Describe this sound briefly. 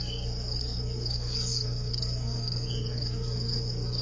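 A steady chorus of crickets, a shrill high trill pulsing without a break, with short high chirps scattered through it. A constant low hum runs underneath.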